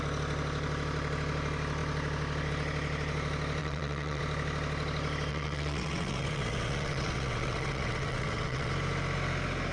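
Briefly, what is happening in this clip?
John Deere 5310 tractor's three-cylinder diesel engine running steadily while it drives the hydraulics that lift a loaded high-dump sugarcane trolley bin.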